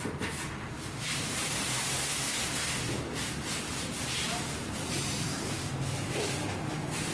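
Dry rubbing and brushing noises from flour-dusted hands working at a baker's table, loudest about one and a half seconds in, over a steady low hum.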